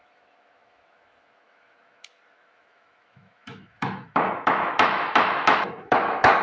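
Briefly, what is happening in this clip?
A hammer drives a glued wooden plug into a screw hole in a finger-joint laminated wood tabletop.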